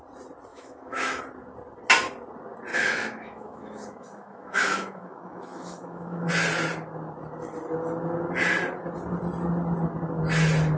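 A man breathing hard through a dumbbell shoulder exercise, with a short forceful exhale about every a second in time with the lifts. There is one sharp click about two seconds in, and a low steady hum builds in the second half.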